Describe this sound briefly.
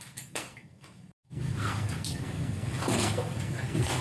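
A child's kick scooter rolling across a concrete floor: a steady low rumble from its small wheels, with a few sharp knocks.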